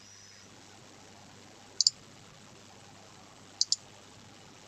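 Computer mouse clicking twice, about two seconds in and again almost two seconds later, each a quick press-and-release pair of sharp clicks over near silence.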